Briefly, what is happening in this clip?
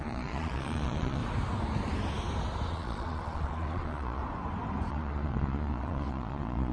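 Busy freeway traffic: a steady noise of tyres and engines.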